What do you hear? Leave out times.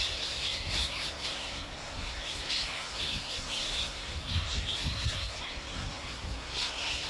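A huge flock of rose-ringed parakeets screeching all at once.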